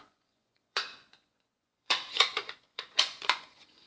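Plastic stamp ink pad case being snapped shut and handled on the craft mat: a sharp click about a second in, then two short clusters of quick clicks and knocks.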